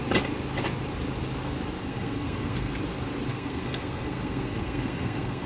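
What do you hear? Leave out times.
A steady, low machine hum, with a few sharp clicks of a metal scraper striking the steel cold plate of a rolled-ice-cream pan.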